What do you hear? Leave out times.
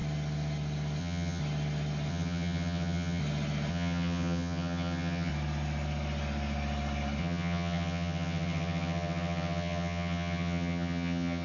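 Volvo S60 R's turbocharged 2.5-litre inline-five cold-starting through a straight-piped 3-inch exhaust with a race cat and no muffler.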